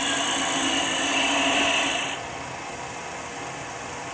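A gouge cutting spinning maple on a wood lathe: a steady hiss of the shear cut that stops suddenly about two seconds in, leaving the quieter hum of the lathe running.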